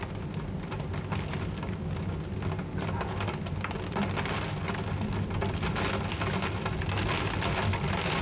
Soundscapes > Indoors
Wind & Rain on Window
Recording of a stormy night with rain lashing against the window. Recorded on phone.
atmospheric, field-recording, rain, rain-on-window, storm, stormy, weather, wind-howling